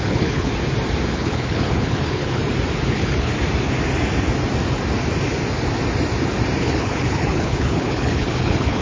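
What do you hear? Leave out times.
Muddy flash-flood torrent rushing over a stony riverbed: a steady, deep rush of water that does not let up.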